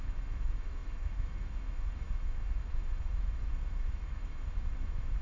Sound effects > Objects / House appliances
ZOOM WSU-1 vs Bubblebee Windkiller windtest with fan
I am using the ZOOM H5 recorder, first with the ZOOM WSU-1 windjammer, and secondly with the Bubblebee Windkiller. The fan blows directly to the head of the microphone, which lies on a box. I first apply the low setting on the fan, followed by the high setting.
Windkiller, ZOOM